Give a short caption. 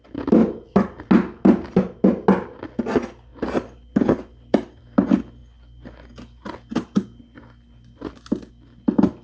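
Metal spoon scraping and gouging thick freezer frost.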